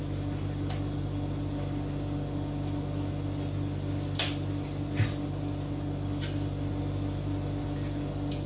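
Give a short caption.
Plastic Raspberry Pi 4 case being pressed and snapped shut by hand: about six sharp clicks.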